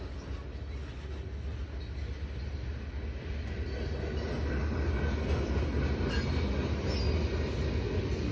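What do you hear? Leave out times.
CSX freight trains rolling past with steady wheel and engine rumble.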